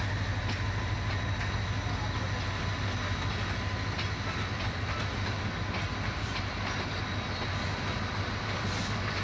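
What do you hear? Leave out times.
Intercity passenger train's coaches rolling past steadily, wheels clicking over the rail joints above a continuous low rumble.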